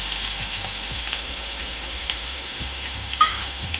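Chopped onions sizzling in hot oil in a kadai, a steady hiss, with one sharp clink about three and a half seconds in.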